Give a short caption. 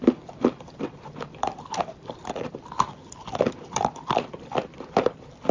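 Chunks of dry Uralochka edible clay crunching as they are bitten off and chewed.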